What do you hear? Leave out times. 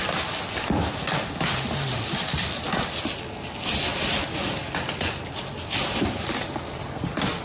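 Gift boxes and their packaging being handled: irregular knocks, clicks and rustles.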